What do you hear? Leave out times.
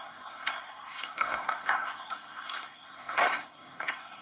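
Fruit peel being torn and picked apart by a macaque's hands: an irregular run of small crackles and clicks.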